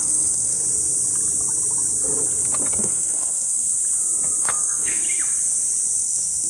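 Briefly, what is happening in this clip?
Cicadas droning in a steady, high-pitched chorus.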